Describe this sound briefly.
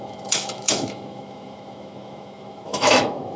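Frying pan and kitchen utensils being handled.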